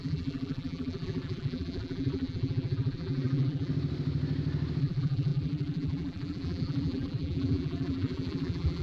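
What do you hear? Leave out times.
Honda CBR150R single-cylinder engine running through a DBS Thailand racing exhaust.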